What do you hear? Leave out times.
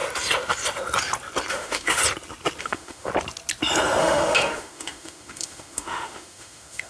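Close-miked eating of kimchi stew with rice.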